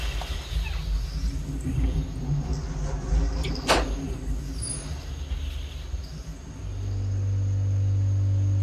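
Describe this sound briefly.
Dark horror-film underscore.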